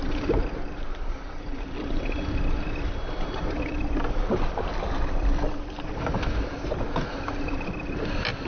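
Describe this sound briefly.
Water lapping against a fishing boat's hull with wind buffeting the microphone, under a faint hum that comes and goes.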